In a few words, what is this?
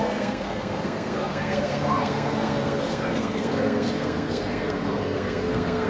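race car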